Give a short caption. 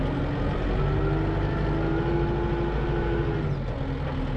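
Farm tractor engine running steadily.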